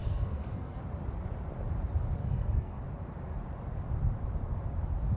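Wind rumbling on the microphone at the riverbank, with a short high chirp repeating about once a second and a bird chirping briefly at the start and again at the end.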